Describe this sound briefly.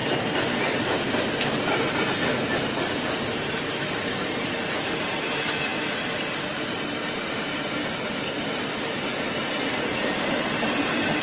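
Double-stack intermodal train's well cars rolling past at speed, a loud, steady run of steel wheels on the rails.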